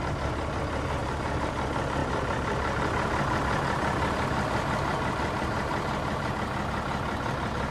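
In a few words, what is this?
truck engine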